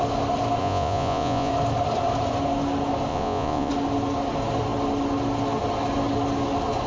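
Textile dyeing machinery running in a factory: a steady mechanical drone with a low hum and a few held tones.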